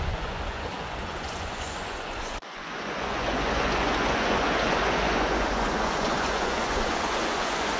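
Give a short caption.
Shallow mountain stream running over stones.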